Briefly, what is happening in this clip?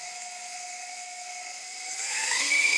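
Electric motors and rotors of a Walkera Dragonfly 4#1 micro RC helicopter whining.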